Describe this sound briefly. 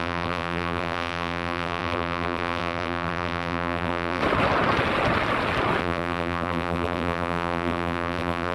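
Wind rushing and buffeting over the microphone of a moving motorcycle, a steady rumbling noise that swells a little now and then, with no engine note standing out.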